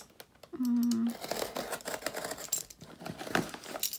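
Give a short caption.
A cardboard box being opened by hand: packaging tearing and crinkling in irregular rustles, with small clicks and knocks.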